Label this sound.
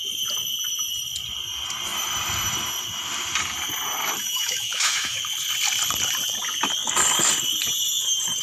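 cast net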